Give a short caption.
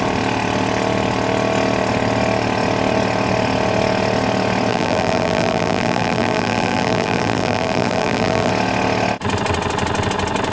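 Small boat engine running steadily at low speed. The tone changes abruptly several times.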